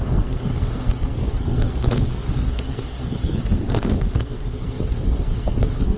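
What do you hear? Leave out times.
Heavy wind buffeting on the microphone of a bicycle in motion, with road noise and scattered short knocks.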